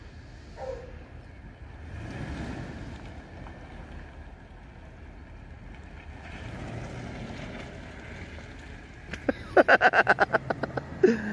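An SUV driving slowly past, a low rumble of engine and tyres that swells twice. Near the end comes a loud, quick rattle of about a dozen sharp pulses, followed by a short falling tone.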